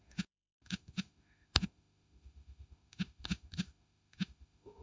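Short, sharp clicks of keys being tapped on a smartphone's on-screen number keypad as a six-digit PIN is entered one digit at a time. There are about ten clicks, irregularly spaced, with a quick run of four about three seconds in.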